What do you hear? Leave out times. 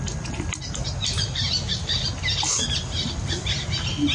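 Small birds chirping and twittering rapidly, many short high-pitched chirps and clicks, over a low steady hum.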